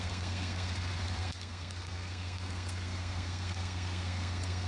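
Steady low outdoor rumble and hum, with a sharp click about one and a half seconds in, after which it is a little quieter.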